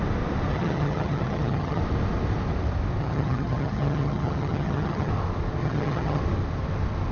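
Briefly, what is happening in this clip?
Ducati Monster 937's V-twin engine running steadily at a constant cruise in sixth gear at about 60 mph, mixed with wind noise.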